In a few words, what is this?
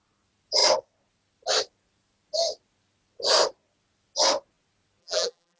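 breathing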